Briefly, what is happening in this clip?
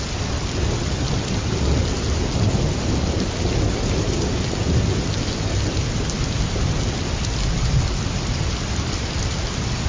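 Steady rain with low rolls of thunder.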